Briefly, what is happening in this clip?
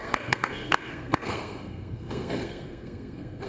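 A squash rally: the rubber ball is struck with rackets and hits the court walls in a series of sharp knocks.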